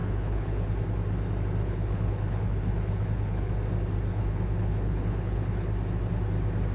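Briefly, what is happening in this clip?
Car ferry's engines running with a steady low drone, heard from the open upper deck as the ship gets under way out of port.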